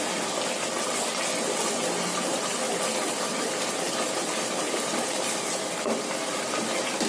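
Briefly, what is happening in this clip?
Thick masala paste sizzling steadily in hot oil in a non-stick pan as it is stirred with a wooden spatula, with a few soft knocks of the spatula against the pan. The paste is at the late bhuna stage, where the oil separates from the fried spices.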